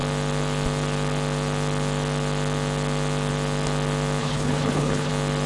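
A steady, even hum of several fixed low tones, with a single sharp thump about half a second in and a faint click a few seconds later.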